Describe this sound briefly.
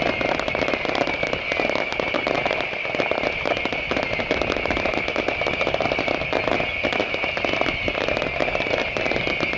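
Fireworks display: a dense, unbroken run of bangs and crackling bursts, overlaid by many whistles that keep falling in pitch.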